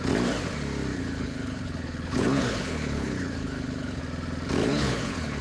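BMW R1250GS Adventure's boxer-twin engine breathing through a Jekill & Hyde exhaust on a de-catted header, valve half open in dynamic mode. The engine idles and is blipped three times, each rev rising sharply and falling back to idle.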